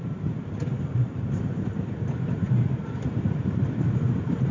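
Steady low rumble of a car's engine and tyres, heard from inside the cabin of the moving car.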